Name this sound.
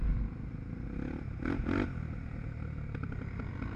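motorcycle engine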